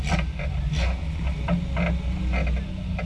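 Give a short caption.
Jeep engine running at low speed while crawling along a rough dirt trail, heard as a steady low rumble from the camera on the hood. Frequent knocks and rattles come through it.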